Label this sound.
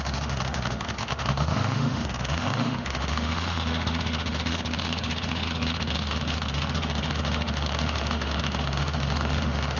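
boat engine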